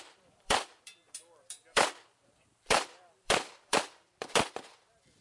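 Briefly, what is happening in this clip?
Pistol shots fired in rapid succession during a practical-shooting stage: about a dozen sharp cracks, several in quick pairs, with short pauses between groups.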